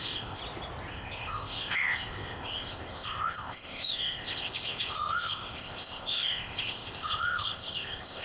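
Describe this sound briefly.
Wild birds chirping over steady outdoor background noise, in two spells of many quick, swooping high calls.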